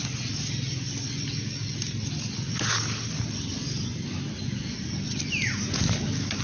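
Hand-picking green chili pods from the plants: faint leaf rustling and a few sharp clicks as pods are handled and snapped off, over a steady low hum of outdoor background.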